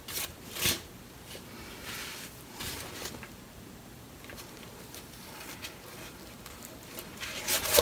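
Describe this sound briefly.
A hand-turned canvas spinner clicking and rattling as it spins, a fast irregular run of clicks that thins out and stops as the spin dies down.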